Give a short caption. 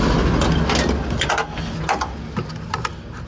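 Clicks and knocks of a truck's trailer air hose couplings and ABS cable being handled and hooked onto their holders on the back of the cab.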